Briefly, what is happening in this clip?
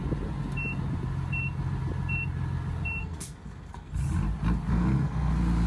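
Heavy diesel earthmoving machinery running steadily.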